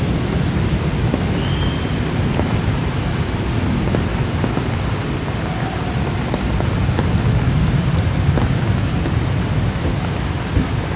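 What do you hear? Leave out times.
Night thunderstorm: steady heavy rain falling.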